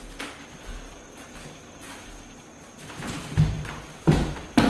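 Feet thudding on a hardwood floor during kick practice: a few soft steps, then three heavy thumps close together in the last two seconds.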